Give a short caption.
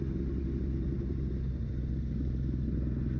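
Sport motorcycle's inline-four engine running at low, steady revs in town riding, heard on a bike-mounted camera.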